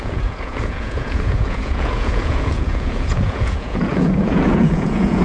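Wind rushing over the action-camera microphone and mountain-bike tyres rumbling over a gravel trail at speed. About three and a half seconds in, the tyres roll onto a wooden ramp and a louder low drone from the boards sets in.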